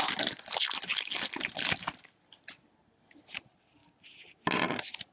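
Foil trading-card pack wrapper crinkling as it is handled and opened by hand for about two seconds. After that it goes quiet apart from a few faint ticks of cards being handled and a short rustle near the end.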